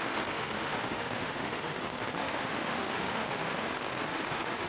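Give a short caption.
Steady monsoon rain falling on wet concrete paving and garden plants.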